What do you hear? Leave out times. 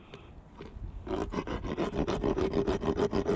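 Hand dental float rasping a horse's teeth.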